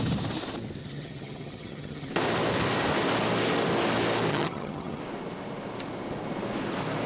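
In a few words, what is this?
helicopter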